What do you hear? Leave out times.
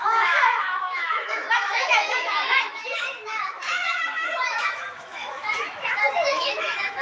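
A large group of children's voices shouting and chattering over one another, high-pitched and continuous.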